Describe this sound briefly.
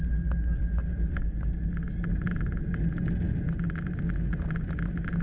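Boeing 737-700 touching down with a single thump, heard from inside the cabin.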